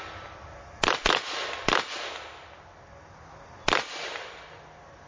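Ruger LC Carbine in 5.7x28mm firing four shots: two in quick succession about a second in, a third just after, and a last one about two seconds later. Each shot is followed by a short echoing tail.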